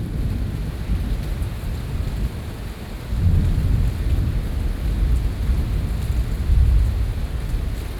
Beitou - thunderstorms
thunderstorms, Sony PCM D50 + Soundman OKM II